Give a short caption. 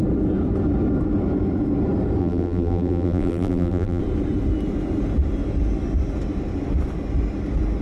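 Steady engine and airflow noise inside the cabin of a Boeing 757-300 airliner coming in to land.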